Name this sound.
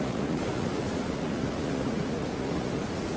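rushing noise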